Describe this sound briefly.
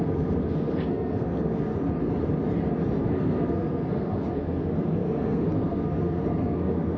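Cabin noise of an Airbus A320 airliner in flight: a steady, even rush of airflow and engine noise, deep and unchanging.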